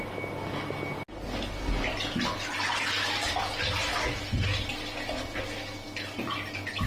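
Water sloshing and wet scrubbing as woodwork is washed down from a bucket of water, with a few dull knocks.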